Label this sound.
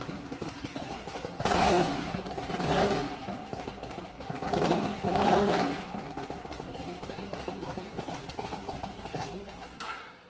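motorcycle engine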